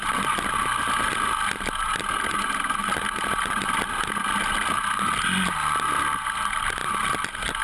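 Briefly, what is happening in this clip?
Dirt bike engine running steadily under throttle on a rough trail, picked up by a camera on the bike, with many small knocks and rattles over the rocks. The engine note swells briefly a few times.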